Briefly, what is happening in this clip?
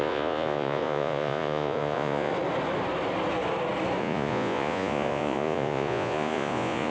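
A field of USRA Modified dirt-track race cars with V8 engines running laps together. Several engines overlap, their pitch rising and falling as the cars go through the turns and down the straights.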